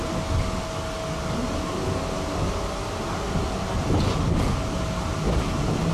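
Tram running along its rails with a steady rumble and hum. The electric motor whine glides up and down in pitch, and a few knocks from the wheels come about two-thirds of the way through.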